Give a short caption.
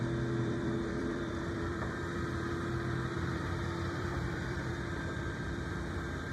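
Dreame D10 Plus Gen 2 robot vacuum running: a steady motor hum and whir.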